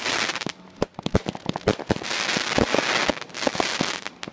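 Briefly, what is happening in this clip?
Aerial fireworks bursting into white crackling stars: sharp pops over dense crackle.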